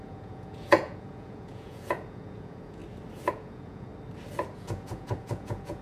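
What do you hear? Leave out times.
Chef's knife cutting a carrot on a wooden cutting board.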